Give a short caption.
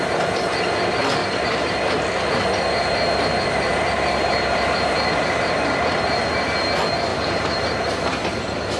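Sri Lanka Railways Class M11 diesel locomotive running light past, its engine running steadily while its wheels click over the rail joints.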